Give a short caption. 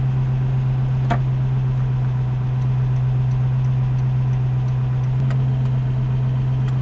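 Daimler 2.5-litre V8 engine idling steadily with a low, even hum.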